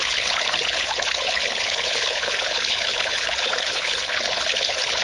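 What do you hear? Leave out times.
Several thin streams of water falling from a pipe into an aquaponics fish tank, a steady, even trickle of water into water.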